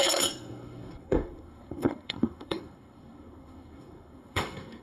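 Dishes and glassware being handled: a ringing clatter of glass or ceramic at the start, then a few separate knocks and clinks, the last one near the end.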